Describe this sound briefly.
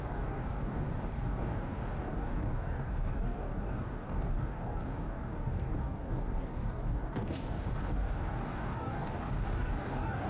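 Freight train of double-stacked intermodal containers rolling past a road grade crossing: a steady rumble of wheels on rail.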